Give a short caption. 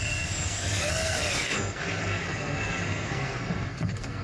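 Ryobi One+ cordless drill driving a screw through a dishwasher's mounting tab into the underside of the countertop.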